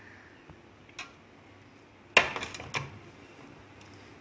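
A few sharp clinks of glassware while mango drink is poured from a glass jug into glass tumblers: a small click about a second in, the loudest clink just past halfway, and one more soon after.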